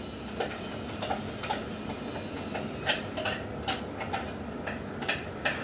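A spoon tapping and scraping against a food processor bowl and a glass measuring jug while emptying out cooked ground meat: a faint, uneven run of light clicks and clinks, about two to three a second.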